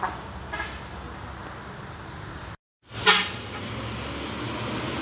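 Bus horn: two short toots, then after a brief break in the sound a louder, longer blast about three seconds in. Under it the engine of an approaching Mercedes-Benz OH 1626 coach rumbles, growing louder as it nears.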